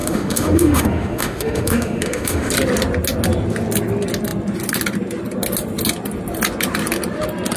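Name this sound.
phone repair tools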